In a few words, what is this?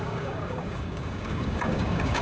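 engine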